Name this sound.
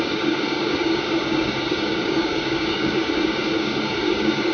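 background noise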